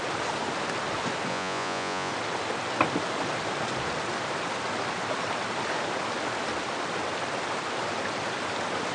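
Steady, even outdoor hiss of a flowing river, with a couple of faint clicks about three seconds in and again near the end.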